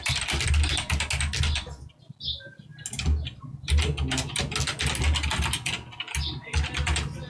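Typing on a computer keyboard: quick runs of key clicks, with a pause of about a second roughly two seconds in before the typing resumes.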